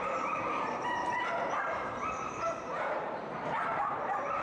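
Dogs barking and yipping without pause, the barks overlapping one another.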